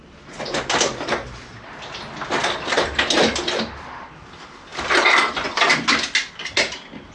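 Hand tools and metal engine parts clinking, knocking and rattling in irregular clusters as the intake manifold of a D15B engine is unbolted and lifted out of the engine bay. The loudest clatter comes about halfway through.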